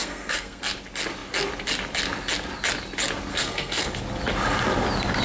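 Ratchet wrench clicking steadily, about three clicks a second, while backing out the seat-mounting bolt of a Harley-Davidson motorcycle; the clicking stops about three and a half seconds in and a steady noise grows louder after it.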